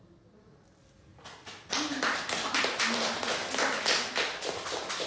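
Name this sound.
applause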